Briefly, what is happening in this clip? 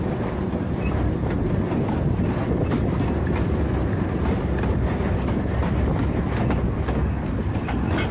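Narrow-gauge steam train running, heard from an open carriage behind a Decauville 0-4-0 locomotive: a steady rumble of wheels on track with clicks from the rail joints.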